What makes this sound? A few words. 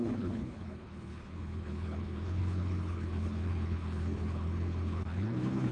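car engine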